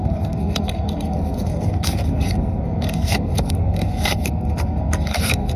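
Scattered crisp rustles, scrapes and clicks of things being handled close to the microphone, over a steady low rumble.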